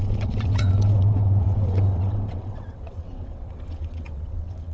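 Boat motor idling with a steady low hum that drops in level about three seconds in, with faint clicks and rustles from a gill net being hauled aboard.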